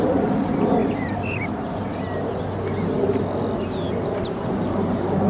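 Open-air ambience with birds chirping and calling in short, scattered high notes over a steady low hum and background noise.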